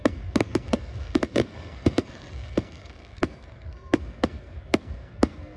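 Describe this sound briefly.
Fireworks display.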